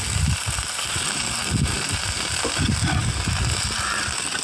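Metal spatula stirring and scraping chicken liver fry around a black iron pan, with irregular low knocks. The frying sizzles underneath.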